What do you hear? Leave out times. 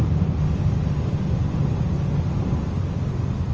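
Inside the cabin of a Kia cee'd GT at speed: its turbocharged 1.6-litre four-cylinder engine drones on a steady note over tyre and wind noise.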